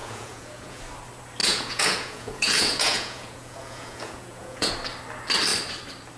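Poker chips clicking against each other as they are handled and counted. There are several short, sharp clacks, some in quick pairs, spread a second or so apart.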